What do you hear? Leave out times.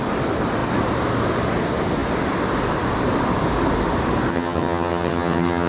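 Steady rush of river water flowing fast over rocks.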